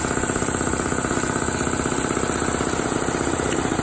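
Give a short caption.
Electric-motor-driven reciprocating piston air compressor running with a rapid, even pumping knock.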